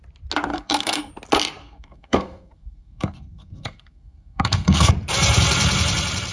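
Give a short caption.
Metal clinks and clicks from handling the screws and the pull station's metal parts.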